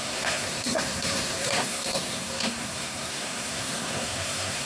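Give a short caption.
Onions, tomatoes and garlic sizzling in oil in a pot, with a slotted spatula scraping and knocking against the pot as they are stirred.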